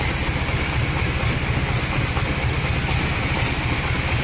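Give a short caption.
Sawmill bandsaw machinery running steadily without cutting, a continuous mechanical drone with a regular pulsing beat.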